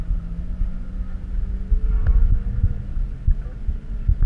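Irregular low thumps over a faint steady hum that sinks slightly in pitch: wind buffeting the microphone of an action camera mounted on the track's catch fence.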